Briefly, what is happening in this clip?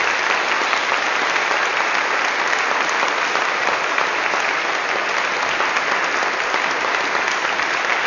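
Audience applauding steadily after a piano performance.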